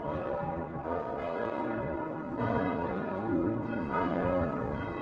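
Several church bells ringing together, their strikes overlapping and ringing on.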